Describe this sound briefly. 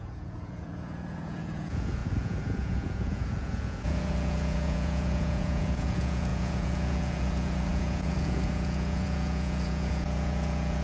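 Engine-drive welding machine running steadily while a 7018 stick electrode lays build-up weld passes, with the arc's crackle over the engine.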